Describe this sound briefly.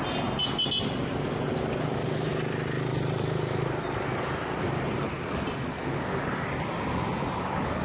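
Road traffic on a busy street.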